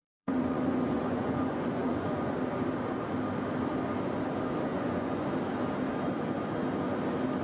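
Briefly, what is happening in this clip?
SNCF BB 17016 electric locomotive hauling a train of stainless-steel coaches: the locomotive's steady hum over the running noise of wheels on rails.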